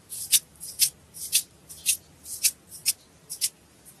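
Fingertips pressing and pulling apart a dab of foamy cream cosmetic close to the microphone, making sharp, sticky, high-pitched crackles about twice a second.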